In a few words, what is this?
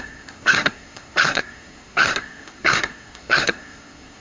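airsoft gun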